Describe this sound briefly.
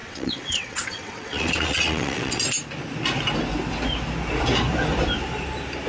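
Small metal clinks and taps as a motorcycle's clutch assembly (hub, plate pack, retaining nut and washer) is worked loose and slid off its shaft by hand.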